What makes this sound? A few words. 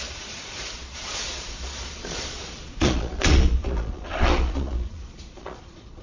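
door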